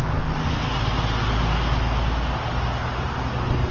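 Steady low hum of a car engine idling, over outdoor background noise.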